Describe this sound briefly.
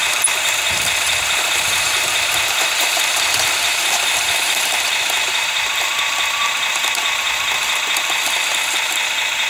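Radio-controlled tracked loader running: a steady, high motor whine whose pitch shifts as it drives and works its bucket.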